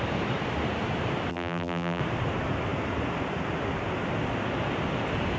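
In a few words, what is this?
stream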